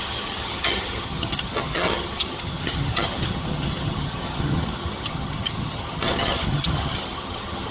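Metal tongs clicking and tapping against a charcoal grill's steel grate as red bell peppers are set down beside eggplant slices, over a soft, steady sizzle of the vegetables cooking. The clicks come at irregular moments, the loudest about one and a half seconds in, with a brief metallic ring.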